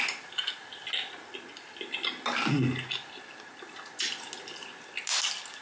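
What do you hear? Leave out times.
Close-up eating sounds.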